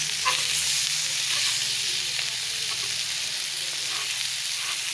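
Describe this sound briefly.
Masala-coated sardines sizzling steadily as they shallow-fry in a little oil in a frying pan. A spatula scrapes and taps against the pan now and then as the fish are turned over.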